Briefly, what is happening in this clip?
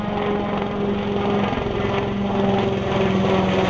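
Piasecki X-49A SpeedHawk compound helicopter flying past at high speed, its rotor and ducted pusher propeller making a steady drone. The tones slowly fall in pitch as each pass goes by.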